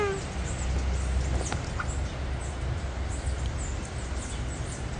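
Hummingbirds chipping: many short, high chirps repeating throughout over a steady low rumble, with a brief hummed voice at the very start.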